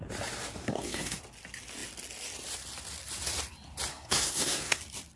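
Plastic packaging crinkling and rustling as it is handled, loudest in bursts during the last second and a half.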